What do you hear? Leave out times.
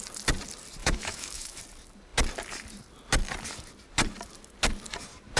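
Steel ice chisel chopping a fishing hole in lake ice: repeated sharp strikes with ice chips crunching and scattering.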